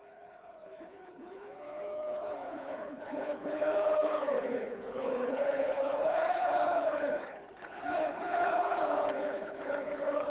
Madeira Drive, Brighton - Brighton and Hove Albion Football Fans
The end of the victory parade celebrating Brighton and Hove Albion wining the English League 1. Fans chanting and singing.
South East England, England, United Kingdom, 8 May 2011, 06:45